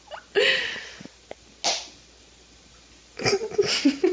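A person's breathy exhale about half a second in, a short sharp hiss near two seconds, then a quick run of brief voiced sounds near the end.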